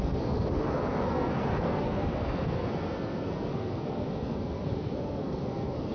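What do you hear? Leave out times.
Surf washing on the beach, mixed with wind rumbling on the microphone.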